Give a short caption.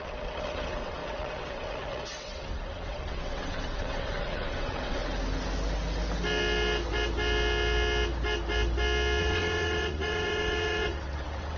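A recorded truck sound laid over the pictures.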